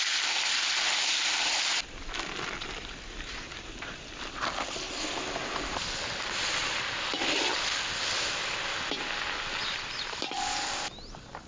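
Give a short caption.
Butter sizzling as it melts in a hot iron kadai over a wood fire.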